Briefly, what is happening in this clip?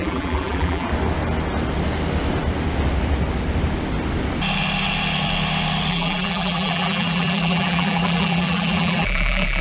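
Bayraktar TB2 drone's piston engine and pusher propeller running at takeoff power on the runway and into the climb, heard from a camera mounted on the airframe as a steady hum under a rush of air.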